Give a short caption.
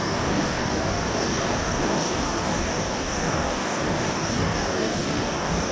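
Steady rushing roar of air with a thin, high steady whine from the RipCord by iFly vertical wind tunnel, its fans holding a flyer aloft.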